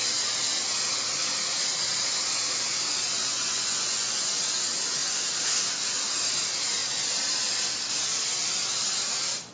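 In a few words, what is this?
aerosol spray can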